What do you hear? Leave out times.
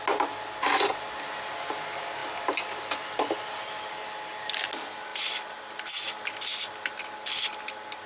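A cleaning rag wiping and scrubbing the dirty metal housing of a portable band saw, in short irregular strokes. A faint steady hum runs underneath.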